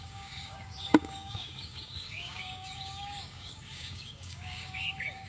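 Small birds chirping repeatedly, with one sharp click about a second in. A steady, level tone comes and goes three times, about a second each.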